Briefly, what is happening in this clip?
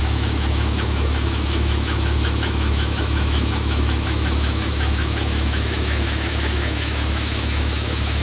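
Tractor-driven wheat thresher running under load: the Swaraj 855 FE's three-cylinder diesel engine drones steadily as it turns the Matharu thresher's drum and fan, over a constant hiss of straw and chaff being blown through the machine.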